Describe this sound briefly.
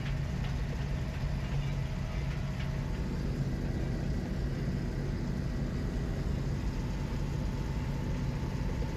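Diesel engine of a Kato Mitsubishi mobile crane running steadily under way, heard from inside the cab with light rattles.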